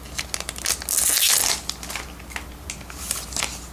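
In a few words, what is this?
card pack wrapper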